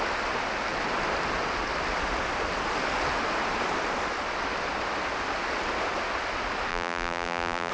Frederiksvej, Nexø, Denmark - Small waves
Small waves, from sandy beach
Petites vagues, plage de sable